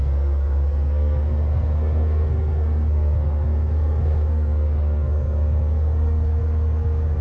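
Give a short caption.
Vehicle engine running steadily under a strong low rumble of road noise while climbing a mountain road.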